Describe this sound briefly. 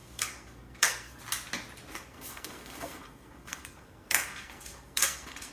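Irregular knocks and taps of crutch tips on a tile floor, mixed with fridge-door and container handling, over a low steady hum.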